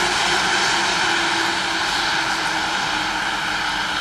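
Steady outdoor background hiss with a faint, distant engine drone that wavers slightly in pitch.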